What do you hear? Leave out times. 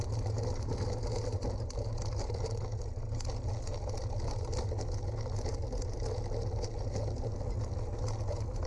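Steady low rumble and rattle of a vehicle travelling over a rough gravel track at about 20 km/h, heard from a camera mounted on it, with small crackles from the stones underneath.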